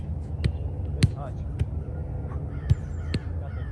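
Soccer ball struck by feet in two-touch passing on grass: three pairs of sharp thuds, each a controlling touch followed about half a second later by the pass. A few short bird-like calls sound faintly in the background.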